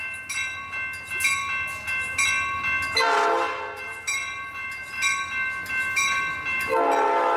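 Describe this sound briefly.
Passenger train horn sounding a series of blasts as the train pulls out.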